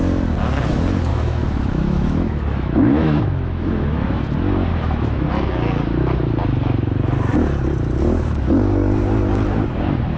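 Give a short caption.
Four-stroke single-cylinder dirt bike engine running hard under race load, its pitch rising and falling with the throttle and several quick rev rises.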